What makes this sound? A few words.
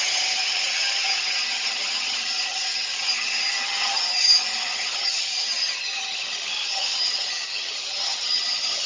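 angle grinder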